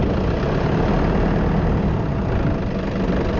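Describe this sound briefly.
Engine of the vehicle carrying the camera, running with a steady hum as it pulls away and drives slowly through the streets.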